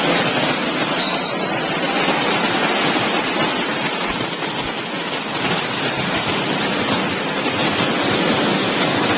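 Go-karts running around an indoor track: a steady, even wash of engine noise with no clear pitch.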